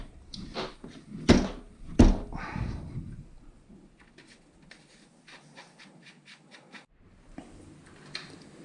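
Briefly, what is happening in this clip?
Irregular knocks and clunks of the rear wheel and its hardware as the motorcycle wheel is lifted and worked into place.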